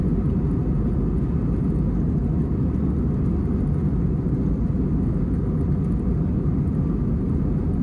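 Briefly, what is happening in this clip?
Airbus A320 jet engines at takeoff thrust during the takeoff roll, heard inside the cabin: a loud, steady roar with a low rumble and a faint steady whine on top.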